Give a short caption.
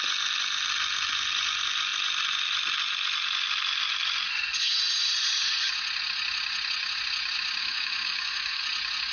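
An N-gauge model train running on the layout.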